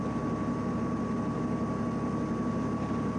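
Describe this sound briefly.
Cabin drone of an MCI D4500CL coach at highway speed: its Cummins ISM diesel engine and tyre noise make a loud, steady rumble.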